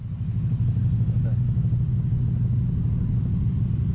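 Motorcycle engines running at low speed, a loud, steady, low engine note with fast, even firing pulses, as the bikes roll slowly across a fuel station forecourt.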